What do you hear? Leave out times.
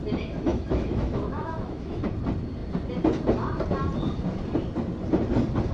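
Onboard running sound of a resistance-controlled Tobu 8000 series electric train: a steady low rumble with an irregular series of knocks as the wheels pass over rail joints.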